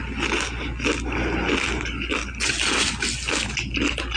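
Close-miked chewing of a mouthful of toast with egg and bacon, mouth closed: irregular soft crunches and wet mouth clicks.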